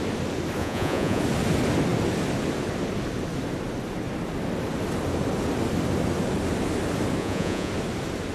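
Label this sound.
sea waves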